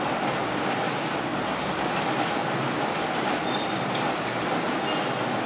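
Cloth duster rubbing across a chalkboard in repeated wiping strokes, over steady background room noise.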